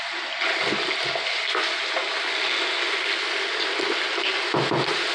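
Raw potato sticks frying in hot oil in a shallow pan: a steady sizzle and bubbling that grows louder about half a second in as more sticks go in. A few short knocks come as further sticks are dropped into the oil.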